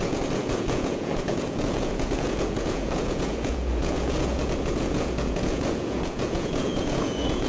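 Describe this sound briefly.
A dense fireworks barrage: aerial shells bursting and crackling continuously, the reports overlapping with no gap.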